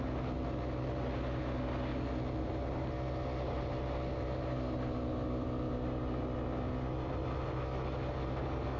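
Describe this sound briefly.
Yamaha Aerox scooter engine, bored up to 195cc, running steadily at cruising speed, with a heavy low rumble of wind on the microphone.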